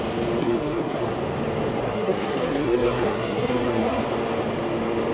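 Steady city street traffic noise with a low hum that shifts in pitch now and then.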